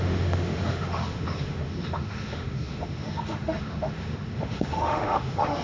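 Free-range village chickens clucking and calling, with a quick run of short, high, falling chirps through the first half. A single sharp knock about four and a half seconds in, then a few lower clucks.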